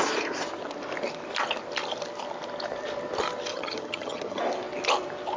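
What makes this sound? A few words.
eating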